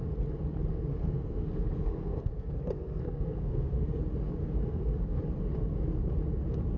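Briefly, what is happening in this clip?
Steady rumble of wind over the microphone and tyre noise from a road bicycle ridden at time-trial speed, with a few faint ticks.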